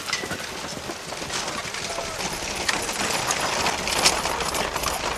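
Horse hooves clopping and a horse-drawn wagon rattling and creaking as it rolls along, the sound growing denser and louder toward about four seconds in.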